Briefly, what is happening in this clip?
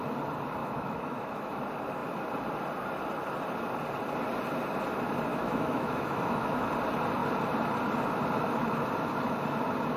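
Yamaha Jupiter MX 135 motorcycle riding along at a steady speed.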